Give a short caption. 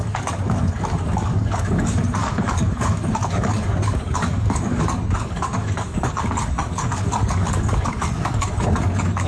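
A horse's hooves clip-clopping steadily on stone paving as it pulls a metal carriage.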